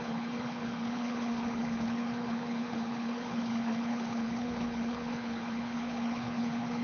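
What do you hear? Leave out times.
A few short knocks and clicks.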